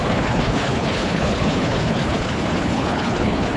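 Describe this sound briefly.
River rapids: white water rushing steadily down a sloping rock ledge, a loud, unbroken noise.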